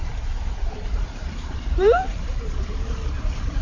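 A short rising vocal sound from a person about halfway through, with fainter voice traces after it, over a steady low outdoor rumble.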